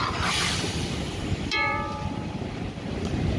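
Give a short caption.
Food sizzling in a large aluminium pot while a metal spoon stirs it, with scrapes and clinks of the spoon against the pot.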